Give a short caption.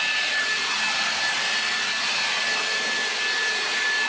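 Leaf blower running steadily through the van's interior, blowing out dust and debris, with a constant high whine over the rush of air.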